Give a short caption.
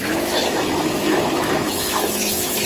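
Pressure washer jet blasting into clay soil to dig a trench, the pump running with a steady hum under the hiss of water.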